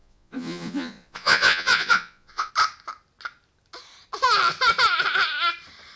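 Toddler laughing hard in repeated bursts of giggles and belly laughs, loudest about a second in and again about four seconds in.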